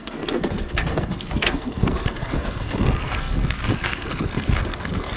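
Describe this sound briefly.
Mountain bike riding fast down a rocky dirt trail: tyres on loose dirt and stones, with many sharp knocks and clatter from the bike over rocks and roots.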